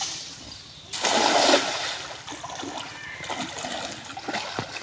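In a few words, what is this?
splash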